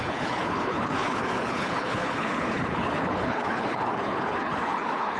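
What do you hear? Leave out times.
Steady wash of vehicle noise, even in level throughout, with no distinct horn, clank or other single event.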